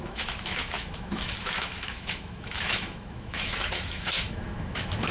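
Small clear plastic bags of diamond painting drills being handled and shuffled, crinkling in a string of short bursts, the sharpest about four seconds in.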